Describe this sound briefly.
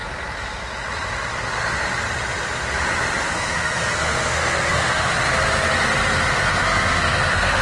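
Scania 164 480's V8 diesel engine running as the tractor unit drives around, its sound dropping off abruptly a few times. It grows fainter as the truck pulls away and louder again as it comes back.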